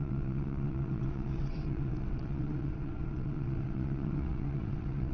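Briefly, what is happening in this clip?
Snowmobile engine running at a steady trail-riding speed.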